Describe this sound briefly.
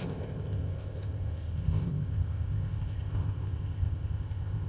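Many car engines running at a street takeover, making a steady low rumble with occasional revving.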